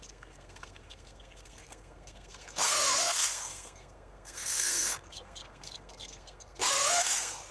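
Power drill run in four short bursts, in two pairs, working into the wooden frame. The motor pitch dips at the start of the first burst of each pair.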